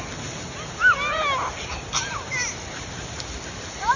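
Children's distant shouts across an open field: a few short, high calls with rising-and-falling pitch, about a second in and again about two seconds in, over wind noise on the microphone.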